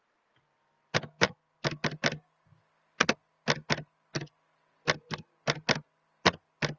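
Computer keyboard typing: about seventeen sharp key clicks in uneven runs, starting about a second in.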